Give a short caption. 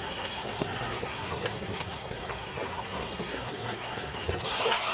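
Shallow stream water running and splashing steadily where the fishing line enters the current.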